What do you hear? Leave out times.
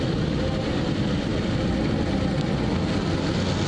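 Steady rush of wind and tyre and road noise on a camera taped to the front bumper of a moving Peugeot 206, a dense low rumble with no breaks.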